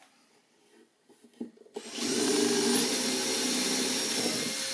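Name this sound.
drill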